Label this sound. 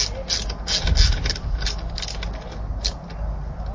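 ratchet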